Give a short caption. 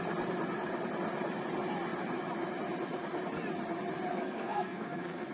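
Short shouts and calls from voices around a football pitch, heard over a steady drone held at a few fixed pitches that starts suddenly as the shot changes.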